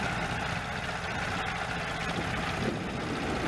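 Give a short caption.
Deutz D15 tractor's single-cylinder air-cooled diesel engine running steadily under load while pulling a plough through soil.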